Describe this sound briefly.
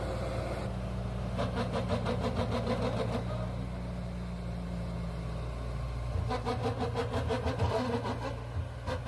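Diesel engine of a single-drum road roller running steadily as it rolls across grass turf.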